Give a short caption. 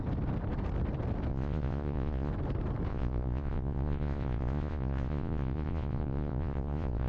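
Steady wind rush across the microphone of a Royal Enfield Meteor 350 ridden at road speed, with the single-cylinder engine's low, even drone underneath.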